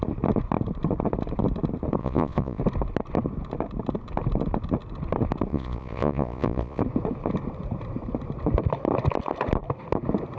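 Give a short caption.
Mountain bike rattling over a rough dirt singletrack: a dense, irregular run of knocks and clatters from the bike over the bumps, over a steady rumble of tyres on dirt.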